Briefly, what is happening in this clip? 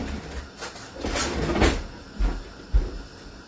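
A metal spoon handled against and dipped into a stainless steel pot of potato soup.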